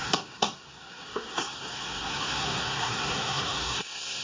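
Chicken pieces sizzling as they brown in a large aluminium pot, with a metal spoon knocking against the pot three times while stirring. The sizzle cuts off abruptly about four seconds in.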